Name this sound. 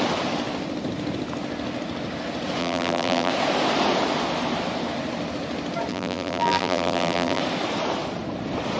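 sea waves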